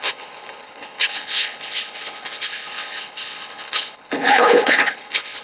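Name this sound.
water tap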